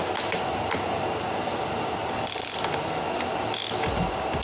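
A ratchet with a 10 mm socket loosening a steering-wheel airbag retaining bolt. A few sharp clicks in the first second are followed by two short ratcheting rasps, one past the middle and one near the end.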